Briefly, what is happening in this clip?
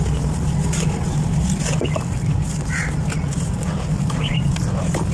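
Dry red dirt being crushed by hand and crumbling into a tub of water: scattered crunches and small chunks dropping. A steady low hum runs underneath, and a few short bird-like calls come at intervals.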